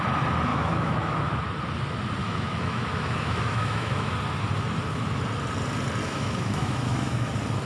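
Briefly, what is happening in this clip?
Road traffic: motorcycles and cars passing on a city street.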